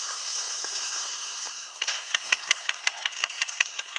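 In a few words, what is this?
airsoft gun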